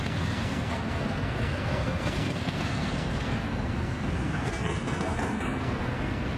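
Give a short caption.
Norfolk Southern double-stack intermodal freight train rolling past at close range: a loud, steady rumble of steel wheels on rail.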